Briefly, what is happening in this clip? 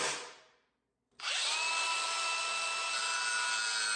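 Bolts being worked loose on a garden tractor's steel frame. A few sharp metal clanks.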